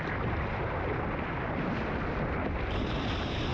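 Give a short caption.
Seawater rushing and splashing around a surfboard-mounted GoPro as the surfer paddles through small surf, with wind on the microphone.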